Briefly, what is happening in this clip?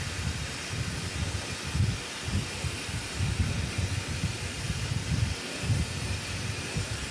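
Glassworking torch burning with a steady hiss and an uneven low rumble as borosilicate glass is heated in its flame.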